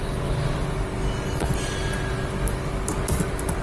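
Computer keyboard being typed on: a few scattered sharp keystroke clicks over a steady low background hum.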